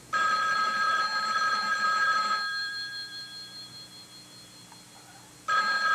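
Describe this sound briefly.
Telephone bell ringing.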